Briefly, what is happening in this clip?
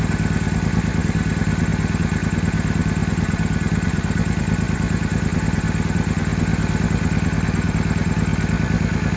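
Small motorcycle engine idling steadily, with no revving.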